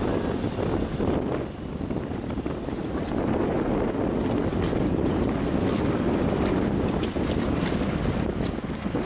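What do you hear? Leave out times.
Wind buffeting the microphone, a steady low rumble throughout.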